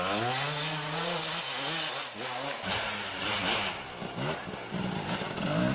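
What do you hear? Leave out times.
Enduro dirt-bike engines revving hard, the pitch climbing and falling several times as the riders open and close the throttle.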